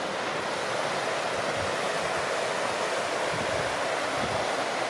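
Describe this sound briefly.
Little Firehole River rushing steadily alongside the trail.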